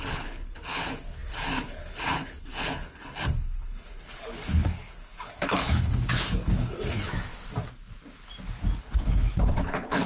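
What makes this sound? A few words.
cleaning brush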